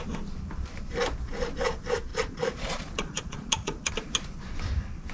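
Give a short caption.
Clutch release bearing on a split Deutz DX90 tractor's gearbox input shaft being gripped and turned by hand to check it for play. First comes a scrape and rustle of handling.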